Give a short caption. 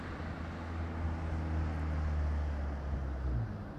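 A vehicle engine running with a steady low drone.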